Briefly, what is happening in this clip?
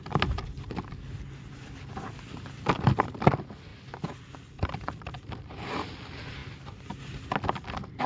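Dry red dirt chunks crushed and crumbled by hand in a tub: irregular gritty crunching and crackling, with crumbs falling back onto the pile.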